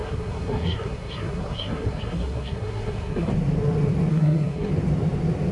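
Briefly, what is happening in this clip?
Running noise of a 285-series electric sleeper train heard from inside a sleeper compartment: a steady low rumble of the wheels on the rails.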